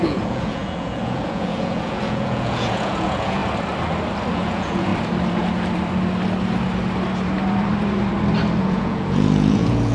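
Street traffic: a car engine running close by with a steady low hum over the general noise of passing vehicles, getting louder near the end.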